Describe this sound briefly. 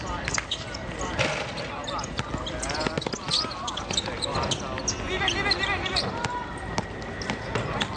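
A basketball bouncing repeatedly on an outdoor hard court during live play, with people's voices calling out throughout.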